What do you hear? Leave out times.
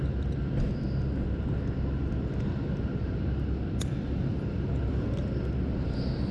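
Rental go-kart's motor running steadily under the driver's seat as the kart laps an indoor track, with short rattles and clicks from the chassis throughout.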